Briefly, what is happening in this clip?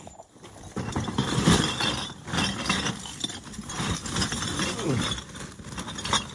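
Empty glass bottles clinking and knocking together inside plastic bags, with the bags rustling, as they are carried and loaded into a car boot.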